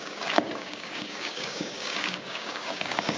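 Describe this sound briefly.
Damp boilie mix being stirred with a spatula in a plastic bucket: continuous scraping and rustling against the bucket, with scattered knocks of the tool on the sides.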